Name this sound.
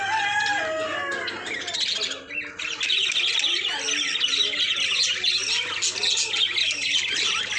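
budgerigar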